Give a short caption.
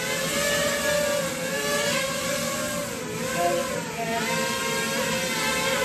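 Sharper Image DX-2 mini quadcopter drone's four small propeller motors whining, the pitch rising and falling again and again as the throttle changes.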